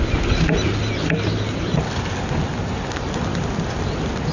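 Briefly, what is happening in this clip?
Knife chopping spring onions on a cutting board.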